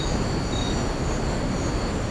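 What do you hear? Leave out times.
Night insects such as crickets chirping in several steady, high-pitched pulsing trills, over a constant low hiss.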